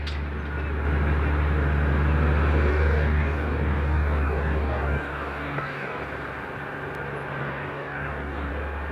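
Steady low drone of a heavy diesel engine on a road milling machine at work, louder for a few seconds and then dropping back about halfway through, over the noise of street traffic.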